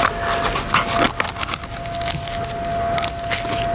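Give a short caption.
Rustling and irregular clicks of a small cardboard box and its plastic packet being handled and opened by hand, with a faint steady tone underneath.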